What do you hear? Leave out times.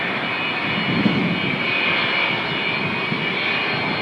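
McDonnell Douglas MD-83 freighter's rear-mounted Pratt & Whitney JT8D turbofans running at taxi power.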